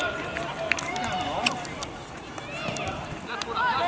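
Indistinct voices calling and shouting across a soccer pitch during play, with a few sharp clicks about one and one and a half seconds in.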